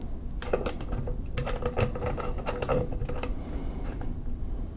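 Irregular small clicks, knocks and scrapes of hand tools turning and gripping a Noveske flush QD sling mount as it is snugged tight into a fixed AR-15 buttstock, with a brief hiss about four seconds in.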